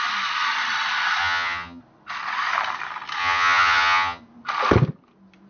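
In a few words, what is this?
RC toy motor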